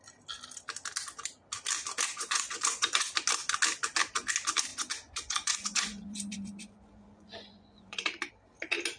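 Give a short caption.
Hand pepper grinder being twisted: a few separate clicks.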